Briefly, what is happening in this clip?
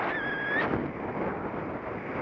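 Wind rushing over the microphone while skiing downhill, mixed with skis scraping over packed snow.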